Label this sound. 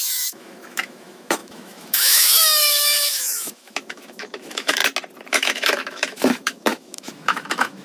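power drill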